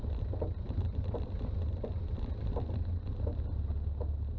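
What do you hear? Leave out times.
Diesel engine of a Toyota BJ40 4x4 running steadily under way, a low drone whose pitch drops and rises a few times as the revs change, over road and wind noise.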